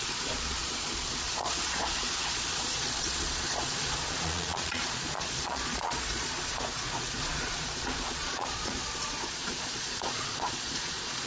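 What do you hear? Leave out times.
Raw white rice and grated carrot sizzling as they are sautéed in a metal pot, stirred with a wooden spoon that scrapes and knocks against the pan again and again.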